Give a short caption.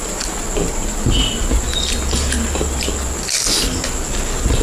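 Crisp fuchka (panipuri) shells cracking as fingers break into them and crunching as one is eaten.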